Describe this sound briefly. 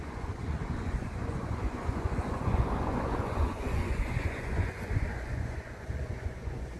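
Outdoor road traffic: a vehicle engine running with a steady low hum.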